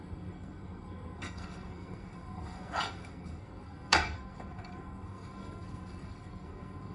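Steady low hum with a couple of brief rustling handling sounds and one sharp knock about four seconds in.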